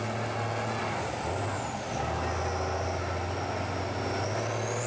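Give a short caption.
Lifted Chevy mud truck on tractor tyres, its engine running loud and steady under load through deep mud.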